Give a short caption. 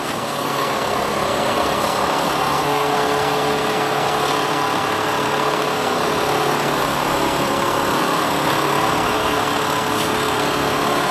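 Heavy Plasser & Theurer railway track maintenance machine working: steady engine running under a loud mechanical working noise.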